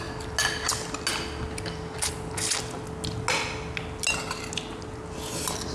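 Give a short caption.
Metal spoons and chopsticks clinking against ceramic bowls and plates as people eat, in sharp irregular clinks, some a few in quick succession and others spaced out. A faint steady hum runs underneath.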